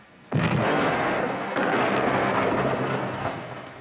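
Torpedo warhead exploding prematurely. A sudden blast comes about half a second in, and a second, louder blast just under two seconds in, followed by a long rumble that fades away.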